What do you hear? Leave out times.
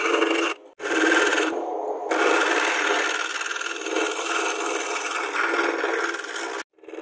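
A steel file held against a wooden handle turning on a lathe, scraping off shavings. The rasping comes in several stretches, broken by brief stops as the file is lifted.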